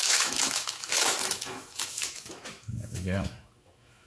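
Pokémon booster pack wrapper crinkling and tearing as it is opened by hand, a string of crackles through the first half. A short murmur of a voice about three seconds in.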